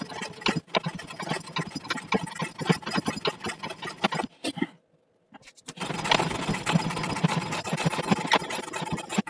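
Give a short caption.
A CPM 15V knife blade on a weighted, hand-lever rope-cutting test rig, slicing through rope in fast, repeated strokes that give a dense, rhythmic rasping clatter.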